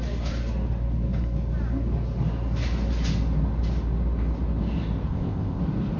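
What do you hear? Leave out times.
Interior of a Vienna U-Bahn Type V metro car at a station.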